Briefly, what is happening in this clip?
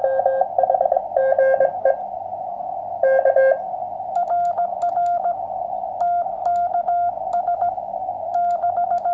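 Morse code from a QCX 80 m CW transceiver over a steady band of receiver hiss.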